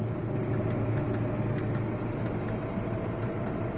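Massey Ferguson 5713 tractor's diesel engine idling steadily, heard from inside the cab as a low, even hum, with a few faint ticks.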